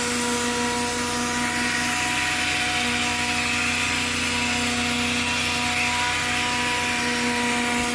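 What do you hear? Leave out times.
Portable in-situ crankshaft grinding machine grinding a crankpin of a Wärtsilä 16V32LN engine: its drive motor runs with a steady whine over a hiss of grinding.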